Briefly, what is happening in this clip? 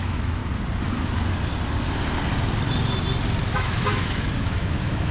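Steady street-traffic noise from motorbikes, scooters and cars running and passing close by, a continuous low engine rumble.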